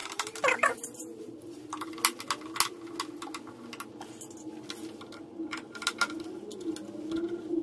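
Hand screwdriver driving screws into a plastic top case carrier lid: irregular small clicks and ticks of the screwdriver tip and screws against the plastic.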